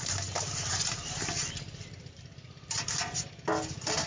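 A hand spreading and patting a heap of small wet mourala fish on a banana leaf: soft wet rustling and light patter in several short bursts.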